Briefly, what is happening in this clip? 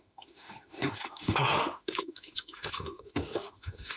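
Close-up eating sounds of two people eating egg curry and rice by hand: chewing and lip smacking, with wet squishing as the curry-soaked rice is mixed and scooped with the fingers. It comes as a steady run of small clicks and smacks, with a few louder bursts.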